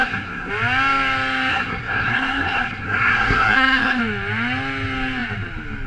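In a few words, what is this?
snowmobile engine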